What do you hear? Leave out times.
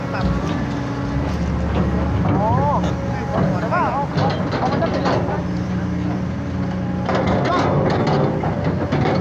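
Hydraulic excavator's diesel engine running steadily while it works.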